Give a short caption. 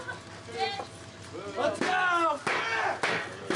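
Ring bell struck slowly for a memorial salute.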